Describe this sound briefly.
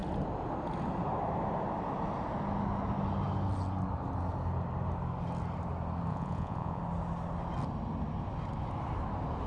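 Steady noise of road traffic.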